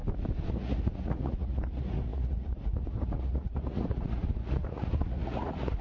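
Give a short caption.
Strong wind buffeting the microphone with a loud, steady rumble, over heavy storm surf breaking and washing up the beach.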